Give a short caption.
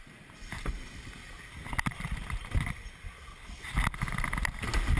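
Stunt scooter wheels rolling over wooden skatepark ramps, heard close on an onboard camera with wind on the microphone as a steady rumble.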